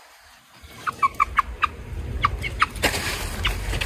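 Domestic fowl calling: a quick run of short, clipped notes starting about a second in, then a few scattered ones, faint.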